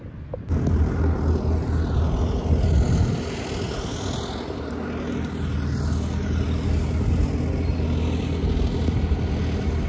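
Road and engine noise of a moving Toyota heard from inside its cabin: a steady low drone with tyre and traffic rush, which comes in suddenly about half a second in.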